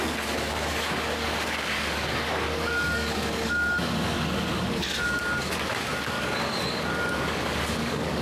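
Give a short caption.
Caterpillar 328C tracked excavator's diesel engine running under load as it tears down a brick and timber building, with crunching and clattering debris throughout. A reversing alarm sounds in several spells of short, evenly spaced beeps.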